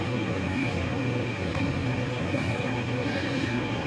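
Steady background hum of room machinery, even and unchanging, with a faint click about two seconds in.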